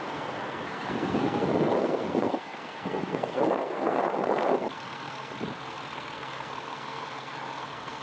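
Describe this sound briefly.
Heavy diesel truck engine idling steadily.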